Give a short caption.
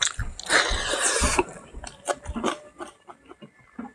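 Close-up mouth sounds of a person eating smoked pork leg and rice by hand: wet chewing, lip smacking and crunching.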